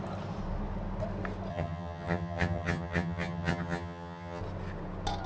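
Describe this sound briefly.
Knife cutting through vegetables and tapping a cutting board.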